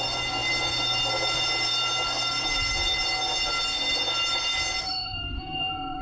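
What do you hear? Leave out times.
Gentex GB10-24 10-inch fire alarm bell ringing continuously in alarm, heard from outside through an open garage door.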